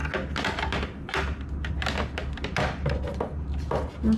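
Irregular light clicks and knocks of hands handling a small plastic desk fan and its power cord on a tabletop, several a second, over a faint steady low hum.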